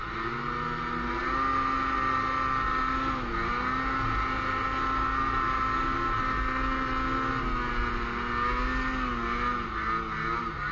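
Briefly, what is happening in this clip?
Snowmobile engine running under throttle as the sled rides up a snowy slope.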